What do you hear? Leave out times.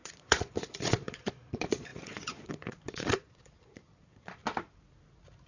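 Hands handling a thin clear plastic bottle packed with beetle-rearing soil: irregular crackles, crinkles and rustles of flexing plastic and shifting substrate.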